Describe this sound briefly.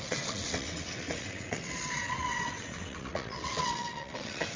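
Freight train cars rolling past.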